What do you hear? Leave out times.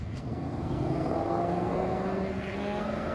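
A muscle car's engine accelerating hard past on the road.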